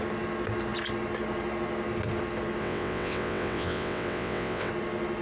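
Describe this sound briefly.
Scattered small clicks and taps of a screwdriver turning out the case screws of a rugged handheld GPS unit, with the unit being handled, over a steady faint hum.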